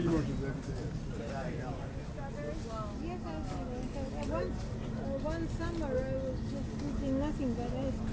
Trader Joe's, Cambridge - Trader Joe's Soundscape
A soundscape recorded using a Sony Digital recorder.
Cambridge, MA, USA, 1 December